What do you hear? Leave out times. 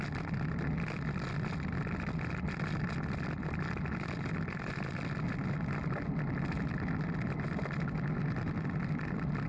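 Steady rushing noise of riding a bicycle, with wind on the action camera's microphone and a low rumble from the road.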